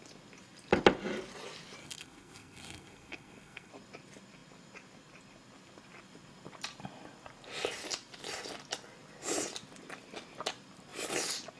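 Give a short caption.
Close-up eating sounds: a man slurping instant ramyeon noodles and chewing with his mouth.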